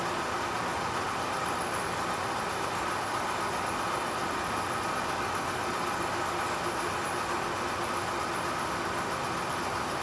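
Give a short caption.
Manual lathe running steadily under power through a threading pass, the single-point tool cutting a thread on a turned metal cap.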